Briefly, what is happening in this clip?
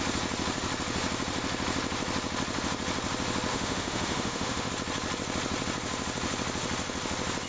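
Band sawmill running steadily while its blade rips a dry teak offcut into a 2 cm board, with a constant high hiss over the machine's drone.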